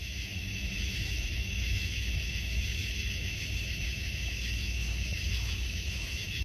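Steady chorus of night insects, a continuous high-pitched hiss, over a low rumble.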